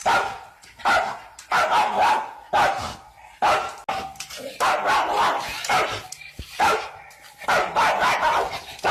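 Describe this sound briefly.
Dog barking repeatedly and loudly, in runs of several quick barks broken by short pauses.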